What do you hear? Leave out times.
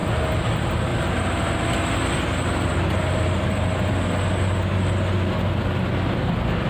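Truck engine running at road speed with tyre and road noise, heard from inside the cab: a steady low rumble with a faint high whine that comes and goes.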